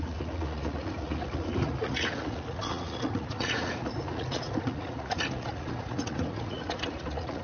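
Taylor soft-serve ice cream machine running with a steady hum while ice cream mix is poured in, with liquid splashing and a few clicks. A second, higher steady tone joins the hum about one and a half seconds in and stops about six and a half seconds in.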